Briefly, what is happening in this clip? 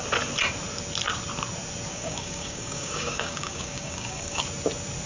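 Aluminium foil crinkling and clicking as it is pressed and shaped over the teeth by hand, in scattered short irregular crackles, two sharper than the rest.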